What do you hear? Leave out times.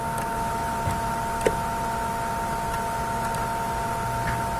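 A few scattered computer mouse clicks.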